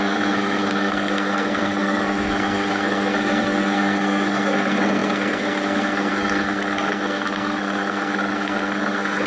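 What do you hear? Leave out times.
Metal lathe running with a steady mechanical hum from its motor and gearing.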